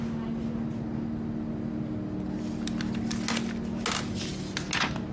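Steady low room hum, with a handful of short clicks and light rustles in the second half, the two loudest about four and five seconds in.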